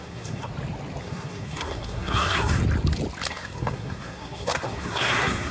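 Water splashing from a swimmer's front crawl strokes, swelling twice about two and a half seconds apart, with scattered small splashes over a steady low rumble.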